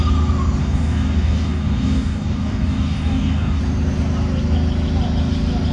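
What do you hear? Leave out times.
Birds chirping.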